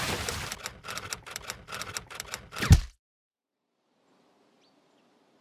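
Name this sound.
outdoor ambience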